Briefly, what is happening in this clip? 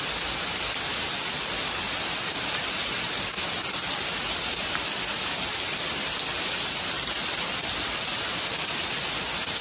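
Steady rain falling on a pond and the surrounding foliage, with scattered sharp ticks of individual drops landing close by.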